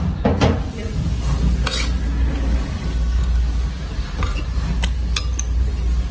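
Metal spoon clinking and scraping against ceramic bowls while a person eats rice, with several sharp clinks in the second half, over a steady low hum.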